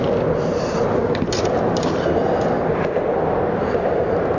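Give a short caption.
Steady rolling rumble of car traffic crossing the bridge deck overhead, with a few light clicks scattered through it.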